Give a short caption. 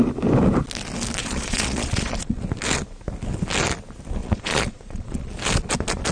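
A quick succession of close-microphone ASMR trigger sounds from small pink objects: squeezing a soft squishy toy, rubbing and scratching, and tapping on a plastic case.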